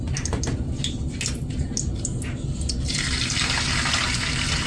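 Hot beef tallow in a cast-iron skillet giving scattered small pops and crackles, then, about three seconds in, a steady sizzle starts as a bacon-wrapped ribeye finger is laid into the oil and begins to fry.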